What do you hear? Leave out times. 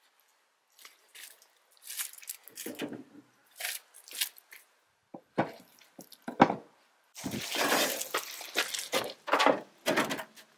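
Concrete blocks being lifted and set on a dry-stacked block wall: scattered knocks of block against block.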